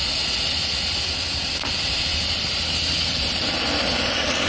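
Steady hiss of a coloured smoke cracker pouring out smoke, with one sharp click about one and a half seconds in. Near the end a louder rushing hiss builds as a small tube sparkle cracker, an anar-style fountain, catches and sprays sparks.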